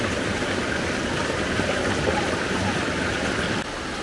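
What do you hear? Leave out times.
River water flowing, a steady rush.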